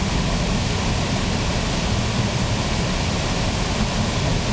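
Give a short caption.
Water rushing and splashing steadily through the mill race beneath an undershot water wheel, a constant noise with a deep rumble underneath.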